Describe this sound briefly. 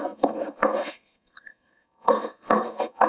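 A stylus tapping and scratching on a writing tablet in short, quick strokes as a string of digits is written by hand.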